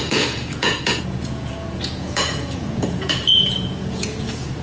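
Metal forks clicking and scraping against dinner plates as people eat: a quick run of sharp clinks in the first second, then scattered single ones, one with a short ringing tone about three and a half seconds in.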